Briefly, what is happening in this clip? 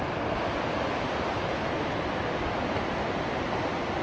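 Steady rush of falling water from glacial meltwater cascades, an even roar with no breaks.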